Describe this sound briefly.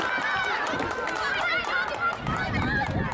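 Football players and spectators shouting excitedly all at once, many high voices overlapping, breaking out suddenly as a shot flies at the goal and the goalkeeper dives.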